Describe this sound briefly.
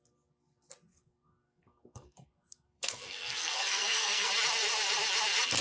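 A thump.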